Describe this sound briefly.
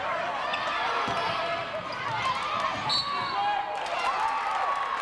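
Live indoor basketball game: the ball bouncing and players moving on the hardwood court, with spectators' voices and shouts all through.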